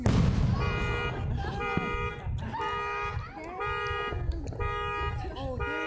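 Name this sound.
car alarm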